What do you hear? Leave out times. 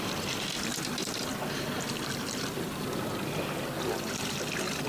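Water lapping and splashing against the hull of a small boat drifting in choppy water.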